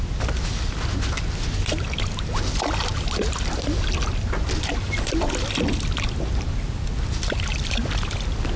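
Small waves lapping against a small boat's hull, making irregular little plops and trickles over a steady low wind rumble on the microphone.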